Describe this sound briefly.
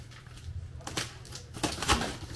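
Utility knife slitting the packing tape and cardboard along the top of a shipping box.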